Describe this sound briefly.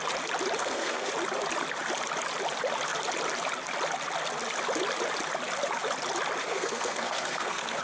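Shallow stream water rippling and splashing over and between rocks close to the microphone: a steady, even rush with fine flickering detail and no let-up.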